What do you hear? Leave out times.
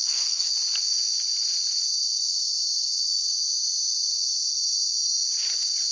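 Steady, loud, high-pitched chorus of forest insects buzzing without a break, with a few soft rustles.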